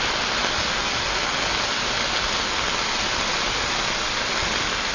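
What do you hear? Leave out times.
Thin strips of pork sizzling steadily in a hot electric skillet as they brown.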